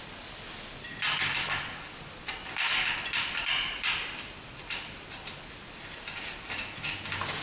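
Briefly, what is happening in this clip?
Light clicks and taps of a metal bracket and small bolts being handled against a wooden board.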